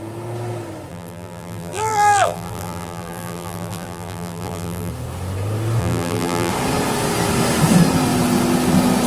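Jeep Cherokee XJ engine pulling through deep mud, its note rising and getting louder from about halfway through as it revs and approaches. A brief loud shout cuts in about one and a half seconds in.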